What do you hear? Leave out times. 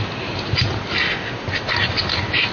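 Plastic spoon stirring sticky wood-glue and borax slime in a ceramic bowl.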